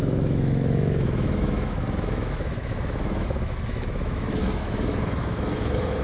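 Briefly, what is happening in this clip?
Honda Foreman Rubicon 500 ATV engine running at a steady pitch while riding.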